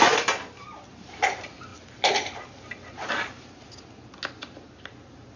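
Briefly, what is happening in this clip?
Clatter and clicks of metal tools and small parts being handled on an opened MacBook Pro's aluminium case during disassembly.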